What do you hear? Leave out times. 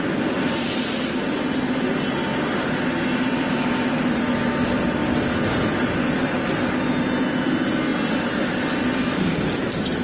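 Moscow metro train of the 81-717/714 'Nomernoy' type, its steady machinery hum filling the station platform.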